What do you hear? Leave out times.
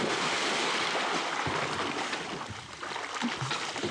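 Water splashing and rushing close to the microphone. A few small splashes come first.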